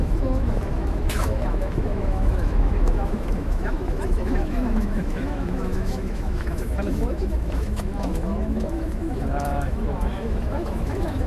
bochum, schauspielhaus, audience arriving
in front of the "kammerspiele" (i. e. the intimate theatre of the bochum schauspielhaus).
recorded june 23rd, 2008 before the evening show.
project: "hasenbrot - a private sound diary"